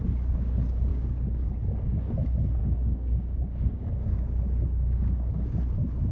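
Steady low rumble of a fishing boat's engine running, mixed with wind buffeting the microphone.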